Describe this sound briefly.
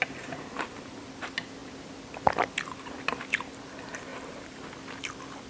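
Close-miked eating.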